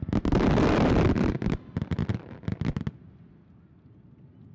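Japanese fireworks (hanabi) display: aerial shells bursting in a dense barrage, then a rapid string of sharp cracks and bangs that stops suddenly about three seconds in.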